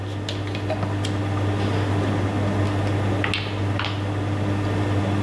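Steady background hum, with a few light clicks and taps from a plastic reagent bottle and glass test tubes being handled. The two sharpest clicks come about three and three and a half seconds in.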